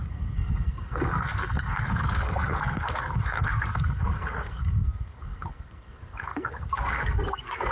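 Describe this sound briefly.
Shallow muddy water sloshing and splashing in irregular spells as a dog wades through it, over a steady low rumble.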